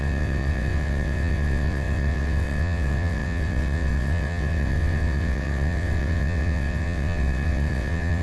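Steady low outdoor rumble with a thin, steady high-pitched whine over it.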